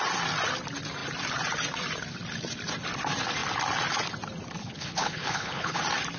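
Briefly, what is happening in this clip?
A gritty sand-cement chunk crumbling in the hand: crunching and grinding as it breaks apart, with grit and small pieces pouring and splashing into a basin of water. It comes in uneven swells, with a few sharper cracks as bits snap off.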